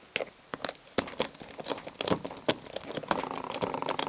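Plastic-insulated electrical wires being handled and bent between fingers right up against the microphone: irregular crackling clicks, with a steadier rubbing rustle in the last second or so.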